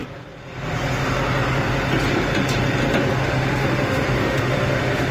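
Diesel truck engine running steadily: a low, even hum with a rush of noise over it.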